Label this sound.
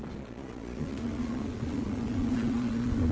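dog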